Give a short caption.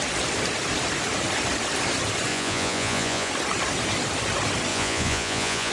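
Heavy rain pouring down steadily, a dense, even hiss.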